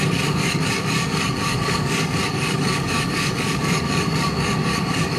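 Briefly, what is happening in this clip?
Gas brazing torch flame hissing steadily as it heats a copper refrigerant tube joint on a refrigerator compressor's stub for brazing.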